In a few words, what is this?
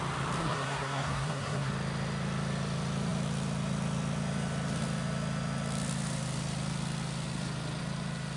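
small engine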